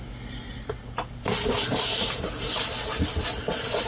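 Hands rubbing a sticky-paper decal flat onto a cardboard pizza box lid: a faint rubbing that starts about one and a half seconds in, after a couple of light ticks.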